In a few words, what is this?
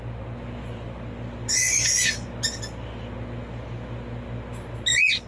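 cat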